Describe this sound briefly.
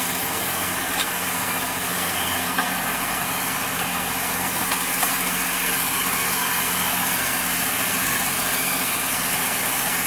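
ACE 550 NG tractor's diesel engine running steadily while powering a rear-mounted backhoe digging soil.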